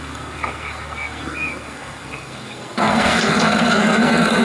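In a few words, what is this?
logging carriage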